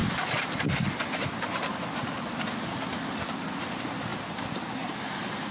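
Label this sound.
horse hooves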